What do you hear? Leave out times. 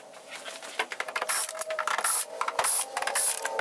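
Cordless drill with a Phillips bit running in short bursts, backing screws out of a Yamaha MOXF8 keyboard's plastic bottom case.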